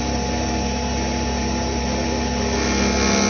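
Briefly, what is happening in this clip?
CNC milling machine cutting a connecting-rod blank on an adaptive clearing toolpath: a steady machine hum and whine from the spindle and drive motors that grows gradually louder.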